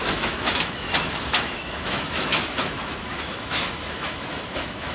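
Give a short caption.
Bombardier R62A subway train rolling past on an elevated steel structure, its wheels clattering over the rail joints with rapid sharp clicks.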